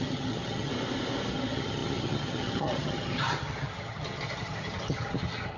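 Porcelain toilet tank lid being lifted off and set down: a few knocks and clunks, the loudest near the end, over a steady hiss.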